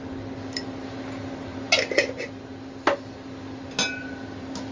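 A metal utensil clinking against a stainless steel cooking pot four or five times, one strike near the end ringing briefly, over a steady low hum.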